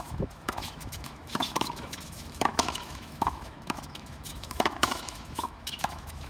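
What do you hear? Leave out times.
Outdoor racquetball rally: a quick run of sharp knocks as the ball is struck by racquets and rebounds off the concrete wall and court, often in close pairs.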